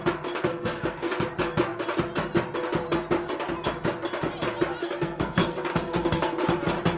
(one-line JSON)
{"title": "Rond de Energiecentrale, Segbroek, The Netherlands - Brassband tijdens Buurtfeest De Verademing", "date": "2012-05-12 14:42:00", "latitude": "52.07", "longitude": "4.29", "altitude": "1", "timezone": "Europe/Amsterdam"}